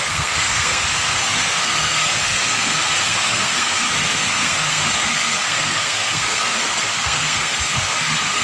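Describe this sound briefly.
Heavy rain falling on trees, grass and a road: a steady, even hiss with no let-up.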